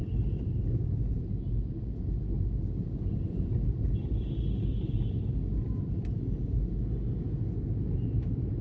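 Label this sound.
vehicle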